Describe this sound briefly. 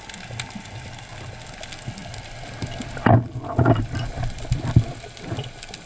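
Underwater ambience heard through a camera housing: a steady low hiss scattered with faint clicks and crackles.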